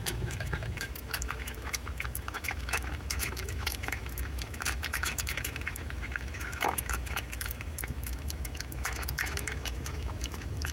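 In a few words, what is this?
clicks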